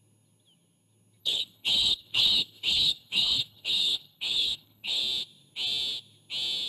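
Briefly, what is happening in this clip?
Loggerhead shrike calling in an agitated bout.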